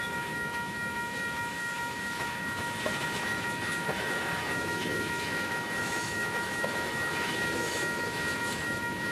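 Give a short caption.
Freight train cars, tank cars and boxcars, rolling steadily past a grade crossing: a continuous rumble and clatter of steel wheels on rail with scattered light knocks.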